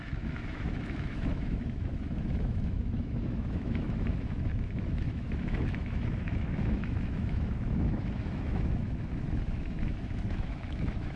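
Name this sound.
bicycle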